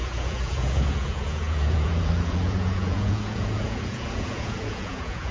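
An engine drones, its pitch rising slowly for a few seconds, over a steady hiss of surf and wind.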